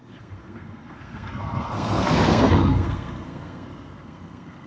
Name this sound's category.
Sound effects > Vehicles